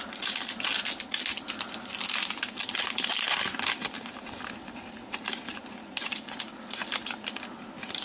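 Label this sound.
foil wrapper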